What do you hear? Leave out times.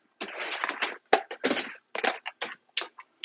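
Kitchenware clattering as plastic food containers and other items are stacked and set on cabinet shelves: a quick, irregular run of clicks, knocks and bumps.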